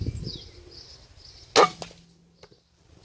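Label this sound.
air rifle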